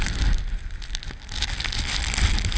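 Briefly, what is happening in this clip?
Blizzard wind buffeting the microphone over heavy storm surf rushing up the beach.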